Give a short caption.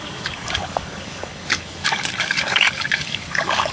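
Hands working in the shallow muddy water of a rice paddy.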